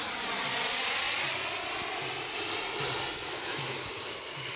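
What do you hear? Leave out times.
Small turbine engine of a radio-controlled model jet running with a steady high whine as the jet flies over the field.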